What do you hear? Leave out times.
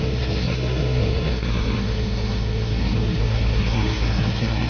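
A Hummer's engine runs at low, steady revs as the truck crawls up a rocky trail.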